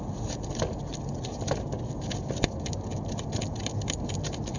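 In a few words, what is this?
bolts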